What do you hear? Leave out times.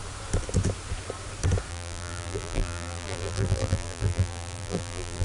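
Irregular computer mouse clicks and a few keyboard key presses, a few dozen spread unevenly, over a steady low hum.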